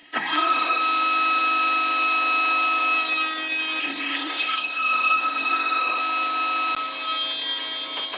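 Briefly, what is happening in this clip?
Handheld circular saw ripping along a wooden board.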